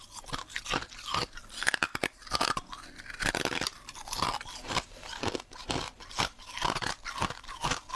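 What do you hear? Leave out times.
Hard ice crunching and cracking between the teeth as a person bites and chews frosted ice sticks, close to a clip-on microphone, with rapid crackling snaps all through.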